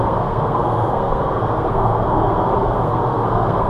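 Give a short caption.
Steady road and engine noise of a car cruising at motorway speed, heard from inside the cabin: an even low rumble of tyres and engine that stays constant throughout.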